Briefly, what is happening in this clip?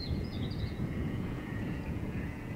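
Open-air field sound over a low wind rumble on the microphone.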